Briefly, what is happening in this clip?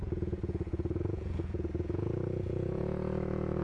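Motorcycle engine running as the bike rides along, its exhaust pulses steady.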